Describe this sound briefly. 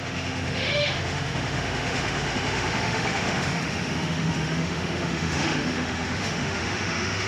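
A motor vehicle's engine running.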